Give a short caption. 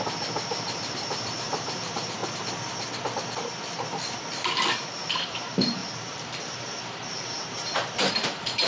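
Parts of a disassembled electric motor being handled on a workbench.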